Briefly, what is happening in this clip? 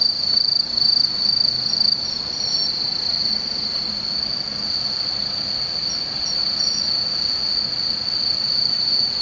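Japanese bell crickets (suzumushi) singing: a steady, high, ringing trill that pulses finely and carries on without a break.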